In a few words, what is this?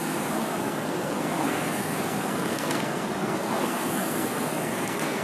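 rowing machine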